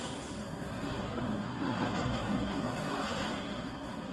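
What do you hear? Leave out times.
Double-stack intermodal freight train rolling past at steady speed.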